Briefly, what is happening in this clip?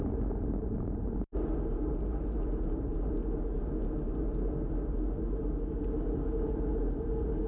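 Steady wind rumble on the microphone of a bike-mounted camera riding at speed, mixed with tyre and road noise.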